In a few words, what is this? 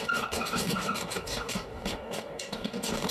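ratchet wrench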